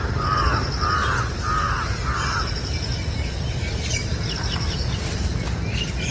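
A bird calling, about six repeated calls at roughly two a second that stop about two and a half seconds in, with a fainter, higher pulsing call coming and going over steady low background noise.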